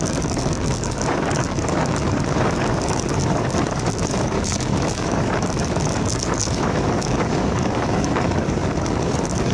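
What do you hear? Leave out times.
Steady wind rush on the microphone with rumble from tyres rolling on asphalt, heard while moving along a road.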